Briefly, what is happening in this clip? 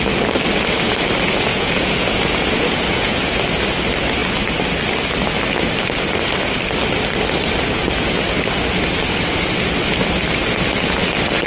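Steady rain falling, with individual drops landing as sharp clicks over an even hiss.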